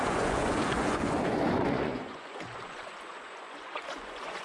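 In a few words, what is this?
river rapids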